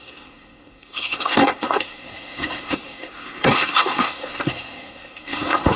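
Small objects being handled on a shelf: light rustling with a few sharp clicks and knocks, starting about half a second in.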